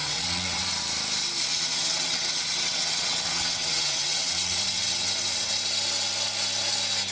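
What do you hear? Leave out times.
Electric angle grinder cutting a precast cast-stone handrail, its motor pitch dipping and recovering as the disc bites into the stone.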